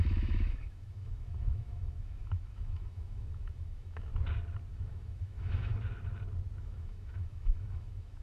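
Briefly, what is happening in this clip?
Dirt bike engine idling.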